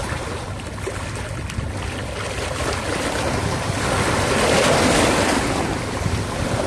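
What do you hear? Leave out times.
Small sea waves washing in over rocks and splashing among them at the shoreline.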